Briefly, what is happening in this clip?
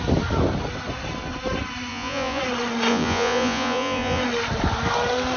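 UDI RC UDI005 brushless RC speedboat running on the water: the motor's steady whine shifts up and down in pitch as the throttle changes, over irregular low rumbling thumps.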